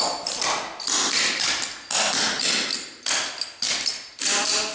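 Clogging shoes' metal taps striking a hardwood floor as a dancer performs a clogging step, sharp taps in quick rhythmic clusters.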